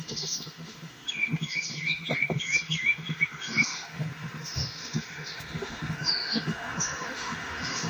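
Small birds chirping: many short falling chirps, with a quick run of repeated notes from about one to four seconds in. Soft irregular low knocks sound underneath.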